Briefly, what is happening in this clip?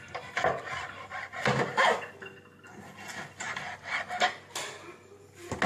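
Intermittent kitchen clatter: sharp knocks and clinks of a knife and utensils against a plastic cutting board as raw chicken breast is handled.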